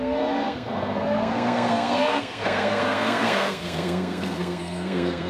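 Rally car engine revving hard on a gravel stage. Its note climbs, dips sharply about two and a half seconds in as it shifts, then climbs again, over the hiss of tyres and gravel.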